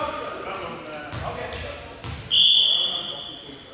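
Players' voices calling across a sports hall, with two thuds of a ball bounced on the court floor, then halfway through a referee's whistle blows one long steady blast that fades off near the end. The blast is the loudest sound.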